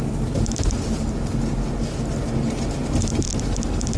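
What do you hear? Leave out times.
Car driving, heard from inside the cabin: a steady low engine and road hum, with scattered short clicks and knocks at irregular moments.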